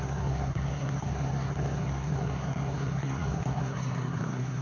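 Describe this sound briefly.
Cessna 205's six-cylinder piston engine and propeller running at low power on the ground, a steady drone.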